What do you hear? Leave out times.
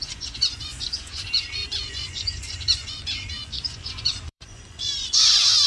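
A colony of zebra finches calling: many short chirps and calls overlapping.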